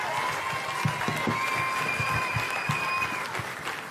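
Studio audience applauding, with a thin high steady tone held through most of it that stops about three and a half seconds in.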